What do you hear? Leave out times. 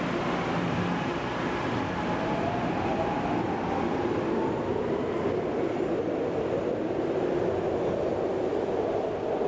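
SEPTA Adtranz M-4 subway train standing at an underground platform, its equipment running with a steady hum.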